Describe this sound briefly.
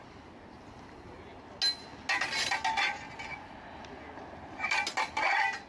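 Steel practice blades of a messer and a sword-and-buckler clashing in sparring.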